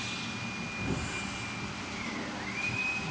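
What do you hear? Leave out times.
A PET preform injection moulding line running.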